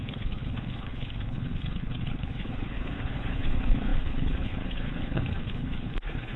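Enduro motorcycle engine running at low, steady speed, heard close from the bike itself, with rattling over the rough dirt track. The sound drops out for an instant about six seconds in and resumes.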